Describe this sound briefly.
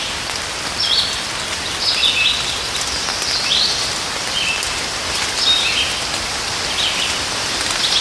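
Steady rain with scattered drop impacts, and birds singing over it in many short, high chirps throughout.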